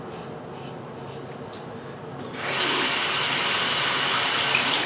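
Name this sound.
razor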